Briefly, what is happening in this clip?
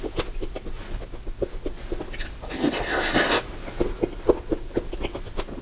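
Close-miked eating of a soft mousse cake dessert from a spoon: wet, sticky chewing and lip smacks in quick, irregular clicks.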